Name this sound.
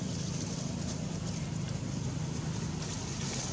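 monkey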